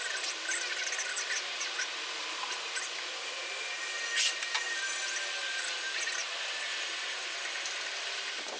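Blue painter's tape being pulled off the roll and smoothed down by hand along a tabletop's edge: a continuous crackling peel, with a sharp snap about four and a half seconds in.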